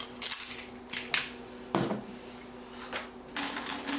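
Kitchen handling noises: rustles and scrapes with a sharp knock about two seconds in, over a steady low hum.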